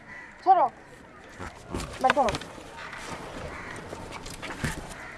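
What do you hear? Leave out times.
A crow cawing a few short, falling caws, between brief bits of speech.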